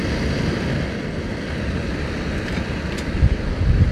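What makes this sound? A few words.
camp stove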